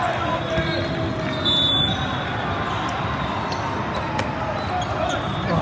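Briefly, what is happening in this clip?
Volleyball tournament ambience in a large hall: many overlapping voices of players and spectators talking and calling out, with balls being hit and bouncing on the courts. Short high-pitched tones come through now and then.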